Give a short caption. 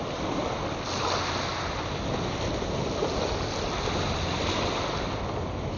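Steady outdoor noise of wind buffeting the microphone and water washing, with a low steady hum underneath.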